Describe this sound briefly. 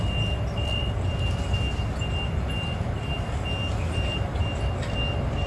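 A vehicle's reversing alarm beeping at one high pitch in a steady, even rhythm, over a steady low rumble.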